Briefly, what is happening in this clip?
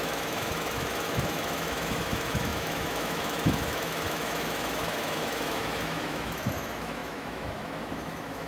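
Large caged electric fan running with a steady whir and a faint hum, with a few soft clicks now and then.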